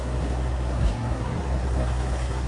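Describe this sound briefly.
Sherp N 1200 amphibious ATV's diesel engine running steadily under load, heard from inside the cab, as its tyres paddle it through river water with a constant rush of churning water.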